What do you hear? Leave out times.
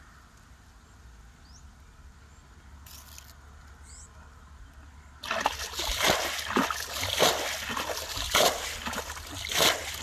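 Water being bailed from a shallow muddy puddle with a plastic bucket.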